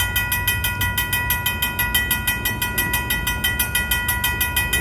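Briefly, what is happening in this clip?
Vintage mechanical railroad crossing bell ringing fast and steadily, its clapper striking at a quick, even pace, the sign that the crossing signals are active and the crossing is occupied by a train. A low rumble runs underneath.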